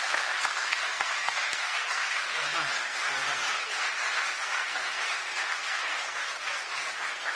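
Steady applause from many people clapping.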